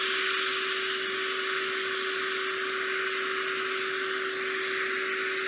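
Vacuum cleaner running steadily: a constant whir with one steady hum under it.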